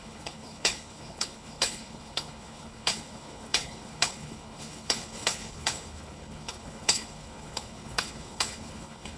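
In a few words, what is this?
wrench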